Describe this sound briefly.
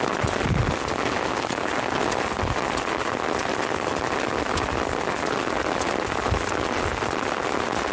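Steady light rain falling, with many close individual drops pattering throughout. A few short low thuds come now and then.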